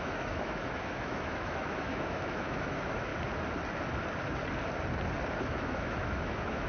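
Torrential downpour: heavy rain pouring onto the road and pavement in a steady, even hiss.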